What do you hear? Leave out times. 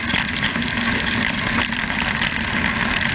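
Mountain bike rolling fast over a loose, rocky dirt trail: steady tyre-on-gravel noise with small rattles and clicks from the bike, heard through a handlebar-mounted action camera with wind on the microphone.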